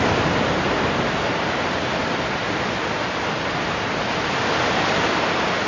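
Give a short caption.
Small waves breaking and washing up a sandy beach.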